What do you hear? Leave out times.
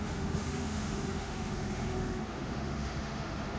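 Diesel engine of a MAN/JDC compact fire appliance running as the truck drives slowly across the station yard.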